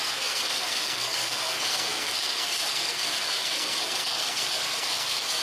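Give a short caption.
Steady background hiss with a low engine-like hum underneath, unchanging throughout.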